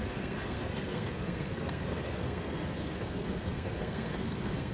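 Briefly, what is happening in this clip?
CSX freight train's cars rolling past at close range: a steady loud rumble of steel wheels on rail, with clickety-clack from the wheels.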